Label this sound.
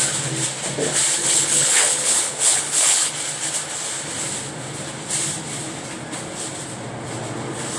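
aluminium foil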